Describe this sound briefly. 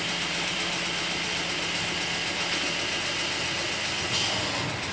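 Toyota Corolla 2E four-cylinder petrol engine idling steadily, driving its newly fitted power steering pump on the first test run after a manual-to-power steering conversion. A few light clicks sound over the steady running.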